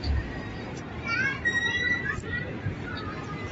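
Distant children's high-pitched voices calling out in a playground, the calls bunched about halfway through, over a low background rumble.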